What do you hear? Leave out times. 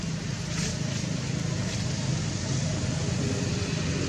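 Steady road traffic noise.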